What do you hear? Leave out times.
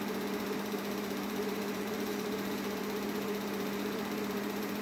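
Film projector running: a steady motor hum with a continuous mechanical whir that does not change.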